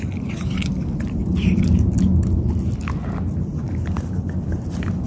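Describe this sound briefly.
Cocker spaniel chewing and eating pieces of fruit from a small ceramic ramekin, with irregular sharp clicks of mouth and teeth as it eats.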